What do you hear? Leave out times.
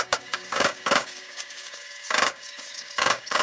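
Repeated hammer strikes on a wooden frame, fastening plastic sheeting.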